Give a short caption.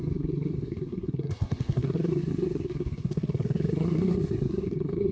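Hero Splendor Plus motorcycle's single-cylinder four-stroke engine running while parked, its exhaust blowing through a cut-off one-litre plastic water bottle jammed into the silencer outlet, a home-made trick to give it a deep Royal Enfield Bullet-like note. The sound is continuous and deep.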